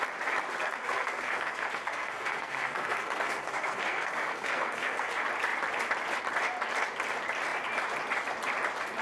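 A roomful of people applauding: dense, continuous hand-clapping that stays at the same level throughout.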